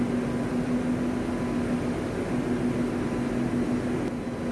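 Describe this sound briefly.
Cotton-mill blowroom machinery and its air-conveying fans running steadily: a loud, even hum with a strong low drone and a faint higher whine.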